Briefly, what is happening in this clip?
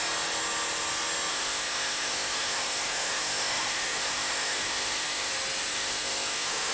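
Milwaukee abrasive chop saw cutting through 2-inch square steel tubing.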